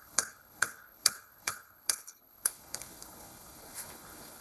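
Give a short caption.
A small hammer tapping a steel motor shaft used as a drift, driving a worn bearing out of a brushless motor can held in a vise.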